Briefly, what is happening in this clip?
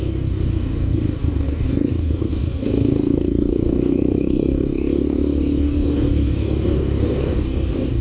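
Motorcycle engine running as the bike rides along at low speed.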